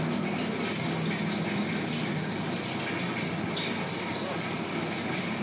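Steady trickling of water circulating through a saltwater reef aquarium.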